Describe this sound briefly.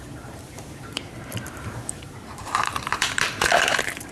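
Sauce-covered lobster tail being pulled apart by hand: wet squishing and cracking of shell in three short spells.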